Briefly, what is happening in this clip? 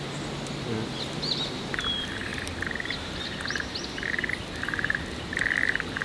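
Frogs calling from a pond.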